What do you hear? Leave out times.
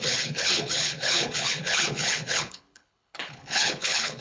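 Hand hacksaw sawing through an old corn knife with quick, even back-and-forth strokes. It runs in three long stretches.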